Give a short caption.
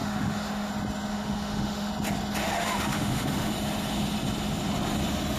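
Diesel engines of a Hitachi EX120 long-arm excavator and a New Holland 8060 combine harvester running as the excavator drags the combine, which is stuck in mud.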